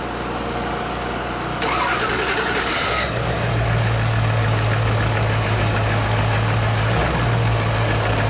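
Truck engine running, with a short clattering burst about one and a half seconds in, after which a stronger, steady engine tone takes over, as of an engine starting and settling into an idle.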